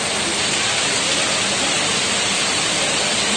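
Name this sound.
noise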